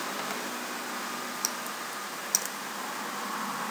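Two single computer mouse clicks about a second apart, over a steady faint hiss of microphone room noise.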